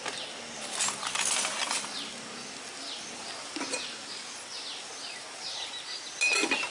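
Metal spoon clinking and scraping against a cooking pot and bowl in a few scattered knocks, the loudest a ringing clink about six seconds in.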